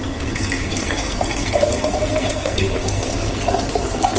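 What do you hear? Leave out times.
Coconut water poured in a steady stream from a carton into a glass mason-jar mug, trickling and splashing against the glass. A faint tone rises slowly as the jar fills.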